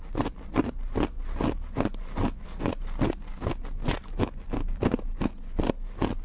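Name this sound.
ice chewing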